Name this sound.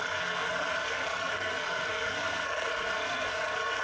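CNC mill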